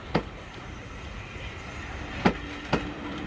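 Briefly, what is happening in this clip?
Railway passenger carriages rolling slowly past over a rail joint.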